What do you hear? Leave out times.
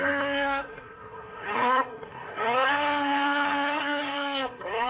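Snowmobile engine revving hard on a hill climb, its pitch held high under full throttle, dropping as the throttle is let off and gliding back up on each new burst.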